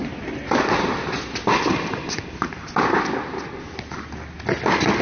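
Tennis ball struck by rackets and bouncing on an indoor hard court, a serve about half a second in and then a rally of sharp pops, echoing in the large hall.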